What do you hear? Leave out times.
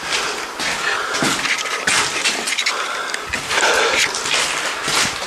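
Footsteps crunching and knocking over plaster debris on a hallway floor, a string of short sharp sounds.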